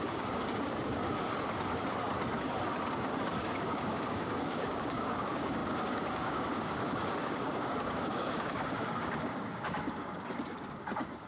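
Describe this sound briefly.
Bure Valley Railway 15-inch gauge steam locomotive No.6 'Blickling Hall' approaching with evenly spaced exhaust beats that grow louder.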